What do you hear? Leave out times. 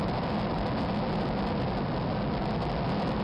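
Airbus A320 landing rollout heard from inside the cabin over the wing.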